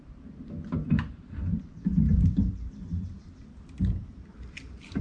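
Light clicks and taps of metal on metal, with a cluster of low knocks and rubbing about two seconds in: engine main bearing shells being handled and seated into a VW Type 1 crankcase half.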